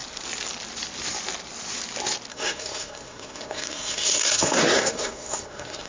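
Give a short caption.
Plastic wrapping crinkling and styrofoam packing rubbing as a packed pizza oven is lifted out of its cardboard box.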